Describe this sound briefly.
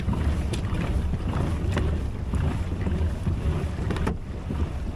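Wind buffeting the microphone out on open water, a heavy steady rumble, with scattered small clicks and knocks over it.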